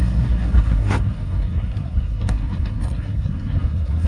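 Car engine running steadily, heard from inside the cabin, with a few sharp clicks on top, the loudest about a second in.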